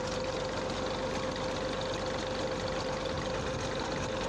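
A 240 tractor's diesel engine running steadily at low revs, turning a tubewell pump through its PTO shaft, with a constant high tone running through the engine sound. The engine is under almost no load.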